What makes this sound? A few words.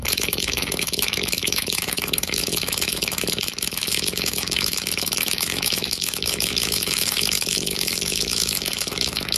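suction toy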